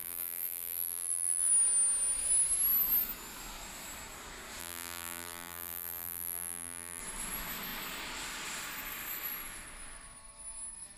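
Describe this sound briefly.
Model jet's small turbine engine whining during its takeoff run. The high whine holds steady.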